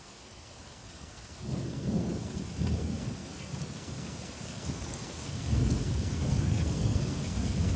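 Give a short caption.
Heavy rain falling steadily, with two rolls of thunder.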